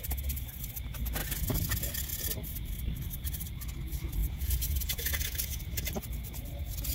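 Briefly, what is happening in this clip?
Bristles of a small flat paintbrush scratching and rubbing against a dry, cracked wooden saw handle in many short, faint strokes.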